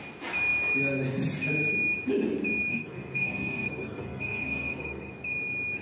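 Notifier NFS-3030 fire alarm control panel's piezo sounder beeping: a high, steady tone pulsing about once a second, each beep about half a second long, the panel's trouble signal.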